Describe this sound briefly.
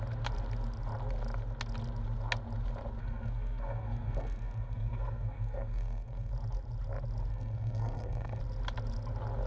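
Steady low rumble of a Porsche 997 driving on a wet road, heard from inside the cabin: engine and tyre noise, with occasional light clicks.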